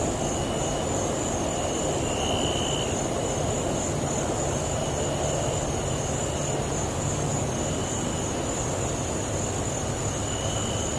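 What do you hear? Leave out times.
Outdoor ambience.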